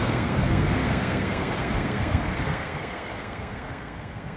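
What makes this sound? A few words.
ocean surf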